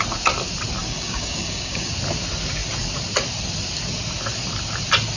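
Wet mouth clicks and smacks of someone biting and sucking ripe mango flesh off the peel: a handful of short sharp clicks spread across a few seconds, over a steady high hiss.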